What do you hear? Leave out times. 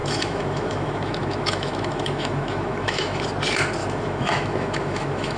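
Small cardboard sleeve being handled and a plastic charging cradle with its coiled cable slid out of it.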